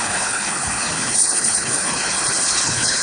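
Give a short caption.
Coast Guard MH-65 Dolphin helicopter running on the runway with its main rotor turning. Its twin turboshaft engines and rotor make a loud, steady rush of noise with a thin high whine over it.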